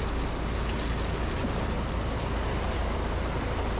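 Steady low rumble of a boat's engine running, with wind noise on the microphone.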